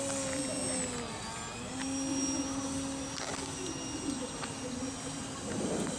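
Electric motor and propeller of a Fun Cub RC model plane in flight, a steady whine that sags briefly in pitch about a second in and comes back up. A single sharp click a little past halfway.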